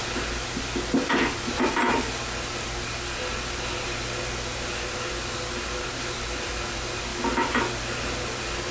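Hard plastic-and-metal clacks of an electric scooter's handlebar assembly being handled and worked off its metal stem tube. There is a loud clack about a second in, two more just after, and a softer pair near the end, over a steady low hum.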